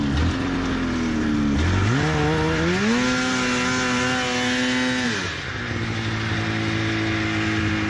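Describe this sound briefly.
2004 Polaris RMK 800 snowmobile's two-stroke engine revved in several short throttle blips.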